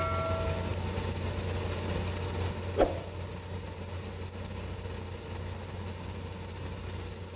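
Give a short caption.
Steady rush of fast-flowing floodwater, slowly fading.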